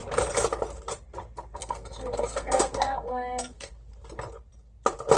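Metal utensils clinking and rattling against each other as someone rummages through a container of kitchen tools, searching for a small knife.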